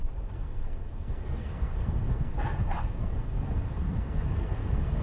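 A dog barks twice in quick succession about halfway through, over a steady low rumble.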